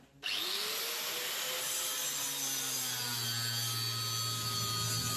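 Hand-held angle grinder switched on about half a second in, its whine rising as the disc spins up, then cutting into metal held in a vise with a steady grinding hiss.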